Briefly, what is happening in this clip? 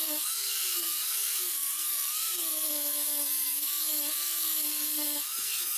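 Scattered handling clicks and knocks.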